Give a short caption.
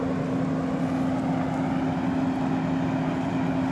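A vehicle engine running steadily, a constant low drone that holds one pitch throughout, with a broad rushing noise beneath it.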